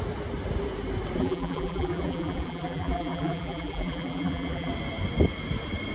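Kawasaki & CSR Sifang C151B metro train arriving at the platform and slowing, its motor whine falling steadily in pitch over the rumble of the wheels. There is a sharp knock about five seconds in.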